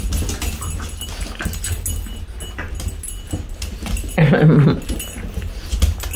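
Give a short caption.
Boston terrier puppies playing and scuffling on a laminate floor.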